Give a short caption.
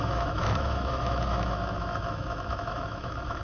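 Motorcycle engine and wind rush at road speed, heard through a bike-mounted camera's microphone as a steady low rumble that slowly gets quieter.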